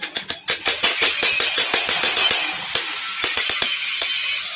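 A quick, irregular run of sharp metallic clicks and scrapes as a pointed hand tool works at the centre of a round steel plate from a 100cc motorcycle engine.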